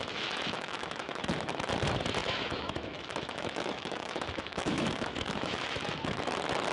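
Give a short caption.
Aerial fireworks going off in quick succession.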